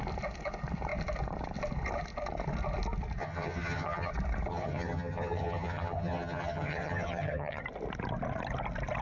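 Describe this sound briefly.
Underwater sound through an action camera's waterproof housing: a continuous muffled rush of moving water with gurgling.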